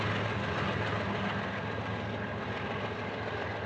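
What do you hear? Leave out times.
BNSF freight train of covered grain hopper cars rolling past on steel wheels.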